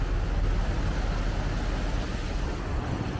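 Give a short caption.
Steady low rumble of a lake passenger ship under way, with water rushing along the hull in its churning wake.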